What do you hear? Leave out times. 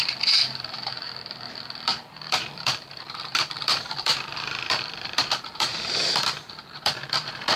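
Two Beyblade Burst spinning tops battling in a plastic stadium, clashing again and again in sharp, irregular clacks over a faint steady whir of spinning.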